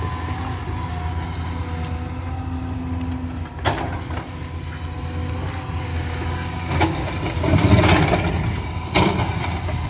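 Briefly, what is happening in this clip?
Crawler excavator's diesel engine running steadily as a low drone, with scattered knocks and clanks.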